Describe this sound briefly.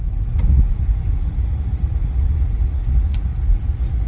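Ford 7.3 litre IDI V8 diesel engine running, heard from inside the truck's cab.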